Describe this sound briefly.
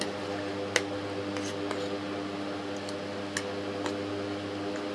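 A metal spoon clinks against a ceramic plate several times in short sharp taps.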